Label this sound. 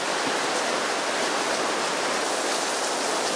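rain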